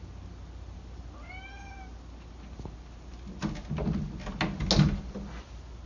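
A cat gives one short, faint meow; then, about three and a half seconds in, a run of knocks and rattles as the cat paws at a bifold closet door and the door panels shift in their track, loudest about five seconds in.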